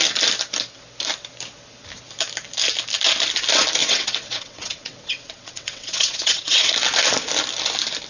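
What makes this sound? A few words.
foil wrapper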